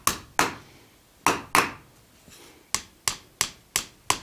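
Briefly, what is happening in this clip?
Blacksmith's hammer striking a hot bar on the anvil face, shaping a spiral scroll.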